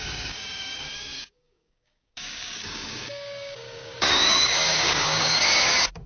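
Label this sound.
power drill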